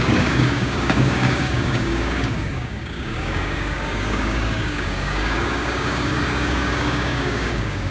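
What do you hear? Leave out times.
Kubota machine's diesel engine running and working, its note rising and falling repeatedly, with two brief dips in loudness.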